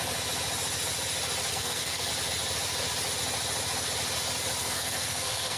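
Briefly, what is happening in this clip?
Engine-driven vertical band sawmill running.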